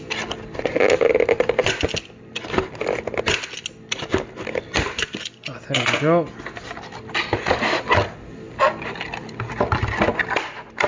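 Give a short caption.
Cardboard and plastic packaging being handled as a diecast model is unboxed: irregular rustling, scraping and clicking.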